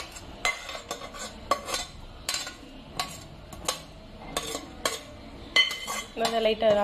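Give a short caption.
Steel ladle scraping and clinking against a stainless steel pressure cooker as dry-roasted spices and chillies are scooped and tipped onto a steel plate.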